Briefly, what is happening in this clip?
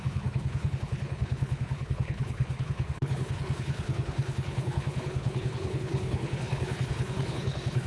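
Tricycle's motorcycle engine running with a steady, rapid, even pulsing, heard from inside the sidecar.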